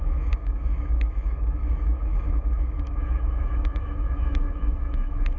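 Steady wind rumble and road noise on a bicycle-mounted camera while riding down a street, with a few scattered sharp clicks from the bike.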